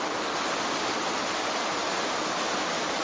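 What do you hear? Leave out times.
Waterfall pouring over rock ledges into a rocky creek.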